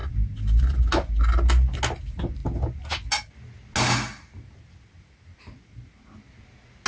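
Small clicks and light knocks of model car parts being handled and screwed together, with one sharper, louder click about three and a half seconds in and another near the end.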